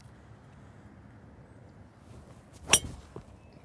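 A metal-headed golf driver strikes a teed ball on a full-speed swing, about 118 mph club-head speed. It gives one sharp, ringing crack about three seconds in.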